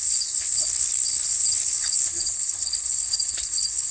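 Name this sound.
insects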